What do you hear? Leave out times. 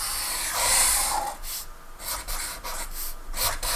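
Black felt-tip marker drawing small shapes on paper: short, irregular scratching strokes with brief pauses between them.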